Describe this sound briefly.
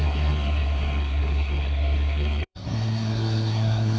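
Heavy diesel trucks pulling up a hill close by, their engines droning low and steady under load.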